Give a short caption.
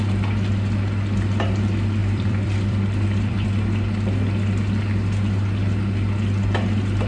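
Wooden spoon stirring a simmering tomato curry sauce in a stainless steel pan, with faint scrapes and taps over a steady low hum.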